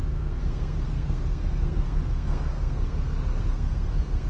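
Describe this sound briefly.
A large diesel engine running with a steady low rumble that starts abruptly and holds steady.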